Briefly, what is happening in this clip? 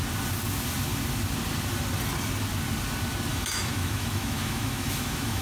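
Steady low roar of a commercial kitchen's gas wok burners and extraction running.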